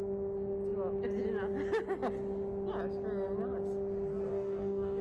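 Loud, steady low-pitched hum of metro station machinery, holding one unchanging pitch with its overtones throughout, with brief voices over it around the middle.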